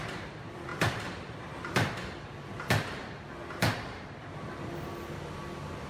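Hydraulic open-die forging hammer striking a workpiece on its anvil: five heavy blows a little under a second apart, stopping about three and a half seconds in, over a steady machinery background.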